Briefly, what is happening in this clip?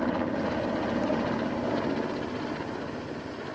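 NHIndustries NH90 twin-engine military helicopter flying past.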